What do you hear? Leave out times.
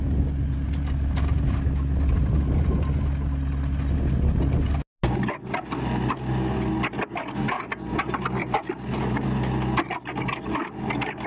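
Compact crawler excavator's diesel engine running steadily with a low drone.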